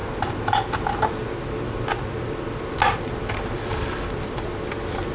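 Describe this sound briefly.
Small Phillips screwdriver turning the captive screws of a laptop's plastic bottom panel.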